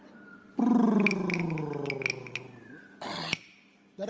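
A man's long, falling, gravelly vocal call opening a welcome dance, with several sharp ringing taps over it. A short hissing burst follows near the end.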